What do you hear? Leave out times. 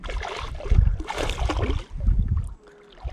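A hooked smallmouth bass splashing and thrashing at the surface beside the boat, in several short, uneven bursts of splashing, with low thumps underneath.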